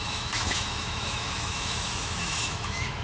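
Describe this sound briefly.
Truck-mounted crane's diesel engine running steadily, with scattered sharp knocks and clicks from the work site.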